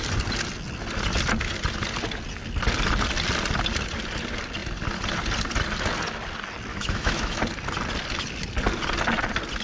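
Mountain bike riding fast down a dry dirt and stone trail: tyres rolling over loose dirt and stones, with a steady stream of rattling clicks from the bike over the bumps, and wind rumbling on the camera microphone.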